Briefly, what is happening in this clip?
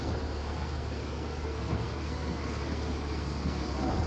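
Automated side-loader garbage truck running steadily while its hydraulic arm holds a trash cart tipped over the hopper to empty it, with a few faint knocks.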